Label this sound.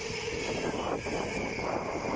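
train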